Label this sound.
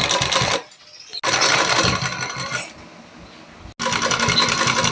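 sewing machine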